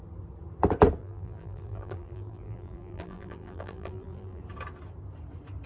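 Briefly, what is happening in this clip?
Small metallic clicks and scrapes of 8 mm bolts being threaded by hand into a truck's radiator support and a bracket being handled.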